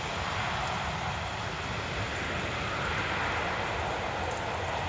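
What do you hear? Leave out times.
Distant jet noise from a Boeing 737-800's CFM56-7B turbofans as the airliner rolls out on a wet runway after touching down.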